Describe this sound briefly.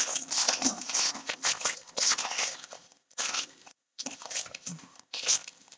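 Small clear plastic bags of resin diamond-painting drills crinkling and rustling as they are handled and shuffled together.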